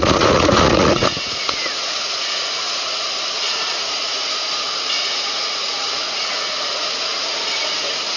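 A giant tipping bucket of about 1,000 gallons dumping its water straight onto the camera: a loud crashing deluge for about a second and a half. Then a steady hiss of water spraying and running on the water play structure.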